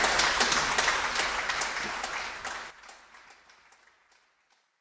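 Concert audience applauding, many hands clapping; it drops sharply about three seconds in and fades out.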